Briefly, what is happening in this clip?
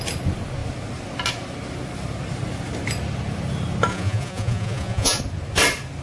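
Hammer striking to drive a bearing into its seat in a Royal Enfield Bullet engine's crankcase half.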